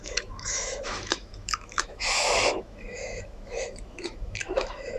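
Close-miked eating of black bean noodles: wet chewing with small lip smacks and mouth clicks, and one louder slurp of noodles about two seconds in.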